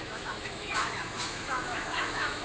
Zhongzheng Rd., Xizhi Dist. - Traditional markets
4 November, ~08:00